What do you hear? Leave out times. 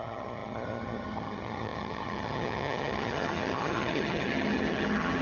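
A Koleje Dolnośląskie passenger multiple unit arriving at a platform.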